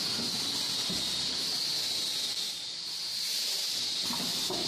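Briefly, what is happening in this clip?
Full-automatic shrink-wrapping machine running, with a loud steady hiss.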